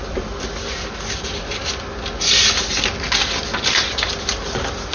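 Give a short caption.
Pan of water at a bare simmer with cod fillets poaching.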